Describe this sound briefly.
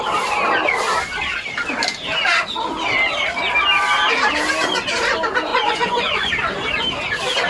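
A flock of chickens clucking and calling without pause, many birds overlapping, with scattered sharp clicks and knocks among them.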